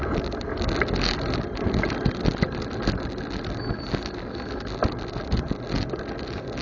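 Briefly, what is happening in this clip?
Road and traffic noise picked up by a camera mounted on a moving fat-tire bicycle.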